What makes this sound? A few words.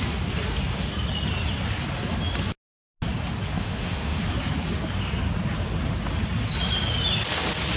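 macaque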